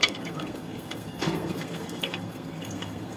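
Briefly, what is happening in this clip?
Light clicks and taps of a carved wooden elephant and a small brush being handled on a wooden workbench, over a steady low background hum.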